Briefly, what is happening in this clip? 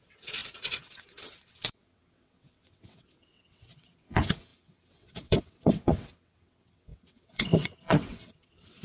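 Small metal parts of an antique plow plane (screws, irons, fittings) clicking and knocking against each other and a plastic tub as they are handled in the rust-removal soak.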